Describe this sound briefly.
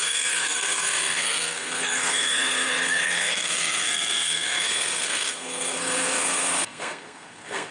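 Wood being sawn.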